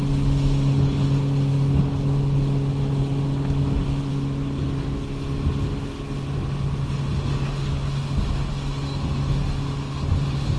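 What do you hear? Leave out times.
Outboard motor on a small boat running at a steady pitch under way, with wind and water rushing past.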